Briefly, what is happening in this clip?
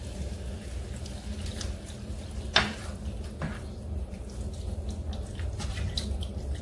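A spatula stirring chicken pieces through a thin milky sauce in a frying pan.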